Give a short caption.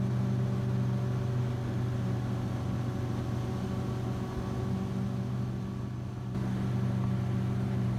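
Pontoon boat's motor running steadily at cruising speed with a constant hum, over rushing water and wind.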